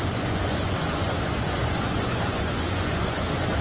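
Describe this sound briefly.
A small waterfall and cascades of river water pouring over rock ledges into pools: a steady, even rush of water.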